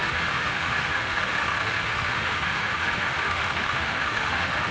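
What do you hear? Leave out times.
Massey Ferguson 375 tractors' diesel engines idling steadily.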